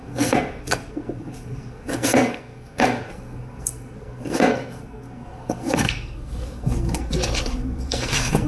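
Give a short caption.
Stovetop cooking.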